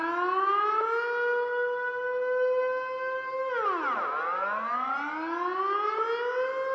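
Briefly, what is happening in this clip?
Dutch rooftop civil-defence siren (air-raid warning siren) sounding its alarm wail. The pitch drops sharply.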